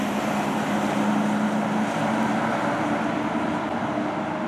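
Fire department aerial ladder truck's diesel engine running with tyre noise as it passes and pulls away down the road, a steady low drone under a spread of road noise.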